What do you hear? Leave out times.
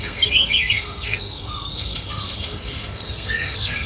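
Wild birds calling, many short high chirps and trills overlapping.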